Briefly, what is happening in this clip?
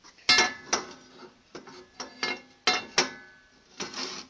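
Steel parts knocking together: a run of sharp metallic clanks and clinks, each ringing briefly, with scraping and handling noise between them, as parts are fitted against a minibike frame.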